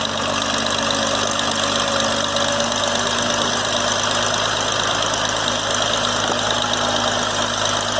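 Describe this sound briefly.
Crawler bulldozer's diesel engine running steadily as the dozer pushes wet mud and sand.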